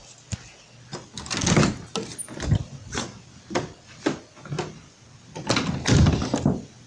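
A run of short knocks, bumps and rustles, irregularly spaced, with the loudest thump about six seconds in.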